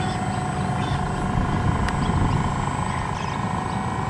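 Radio-controlled model boat's motor whining at one steady pitch, over a low rumble.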